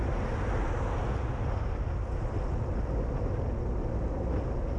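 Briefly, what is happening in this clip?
Steady loud rumble of a moving vehicle.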